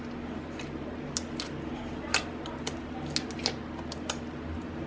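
Clear pigment-powder slime being pressed and poked by fingers in a plastic tub, giving a scattered string of sharp little clicks and pops from air bubbles in the slime, about seven in a few seconds, the loudest about halfway through. A steady low hum runs underneath.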